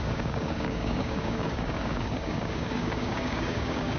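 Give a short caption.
Airboat's engine and large air propeller running while the boat travels: a loud, steady drone with a noisy rush over it.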